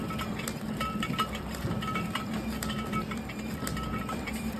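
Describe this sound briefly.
Flow-wrap packaging machine running, sealing and cutting soap bars in printed film.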